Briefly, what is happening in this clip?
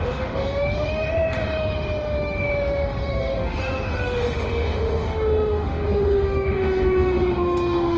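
A mini Whelen siren wailing.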